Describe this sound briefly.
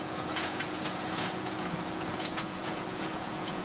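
John Deere 4066R tractor's diesel engine running under load while its Rhino Ag Rebel 72-inch rototiller churns through weedy ground.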